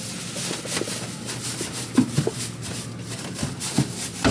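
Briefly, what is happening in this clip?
A person moving about in a straw-bedded wooden goat shed: rustling with a few sharp knocks.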